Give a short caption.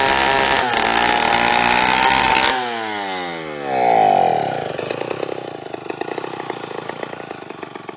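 Two-stroke chainsaw ripping a log lengthwise at full throttle, its engine note steady under load.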